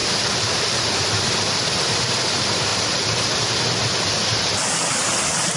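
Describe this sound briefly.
Water rushing down a small cascade and along a stream channel.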